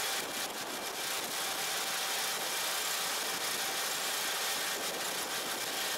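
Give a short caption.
Kubota DR575 five-row rice combine harvester running steadily while harvesting: its engine and cutting and threshing machinery make a continuous loud drone.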